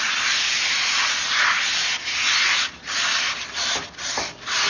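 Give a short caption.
Paper towel rubbing vegetable oil over the cooking surface of a cast iron skillet in uneven back-and-forth strokes, a scratchy scrubbing sound: oil being spread to season the pan.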